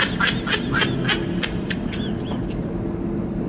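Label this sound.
laughter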